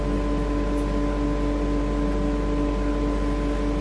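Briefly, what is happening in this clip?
A steady hum made of several held tones that never change.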